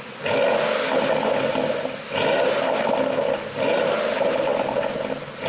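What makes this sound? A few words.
car engine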